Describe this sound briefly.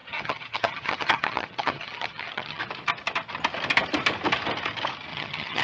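A horse at a walk pulling a light buggy: hoof clip-clops mixed with a dense, continuous wooden clatter and rattle from the buggy, swelling louder now and then.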